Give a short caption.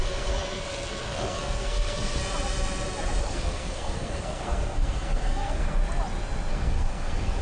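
A camera drone's propellers hovering, a steady whine of several tones that drifts slowly up and down in pitch.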